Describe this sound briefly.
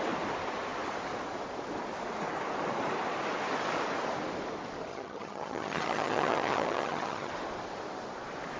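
Sea surf breaking and washing up a sandy shore.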